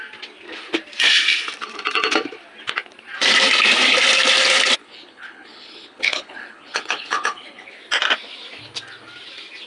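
Kitchen handling sounds: clusters of sharp clicks and knocks of spoons and containers against an aluminium pressure cooker pot, with about a second and a half of rushing, pouring water near the middle.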